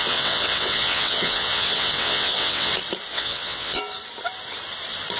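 Leafy greens sizzling in a large aluminium kadai as a metal spatula stirs them. The sizzle is steady for about three seconds and then grows quieter, and the spatula clicks sharply against the pan a few times in the second half.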